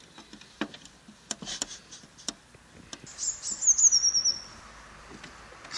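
Fingertips tapping on a car's rear window glass: scattered light, sharp taps. About three seconds in, a bird sings a short high trill that falls in steps, the loudest sound.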